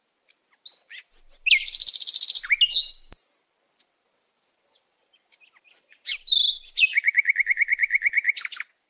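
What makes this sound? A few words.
songbird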